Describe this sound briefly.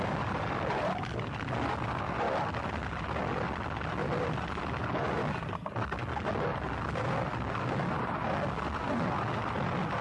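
Gorenoise track: an unbroken wall of dense, distorted noise at an even level, with low wavering tones drifting through it.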